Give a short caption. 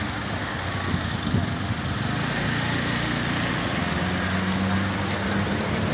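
Steady engine noise from the mobile crane and from motorcycle traffic.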